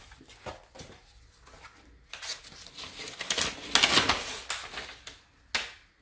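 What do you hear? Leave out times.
Paper being handled.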